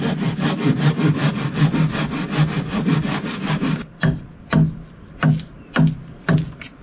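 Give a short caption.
Hand tools working wood.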